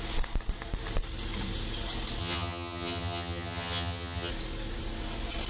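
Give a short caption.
Scattered light clinks and taps of stainless-steel tube pieces being handled and set in place on a steel welding table, over a faint steady hum.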